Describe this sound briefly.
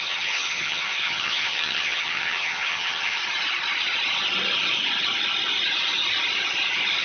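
Haas VF6SS CNC mill cutting A514 T-1 steel dry with an ISCAR Chatterfree half-inch four-flute endmill on a high-speed dynamic toolpath. The cutting noise is loud, steady and high-pitched.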